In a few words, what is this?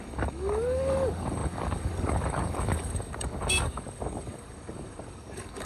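scooter engine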